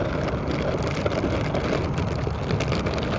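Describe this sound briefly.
Chopped vegetables being tipped from a bag into a billy pot of hot liquid.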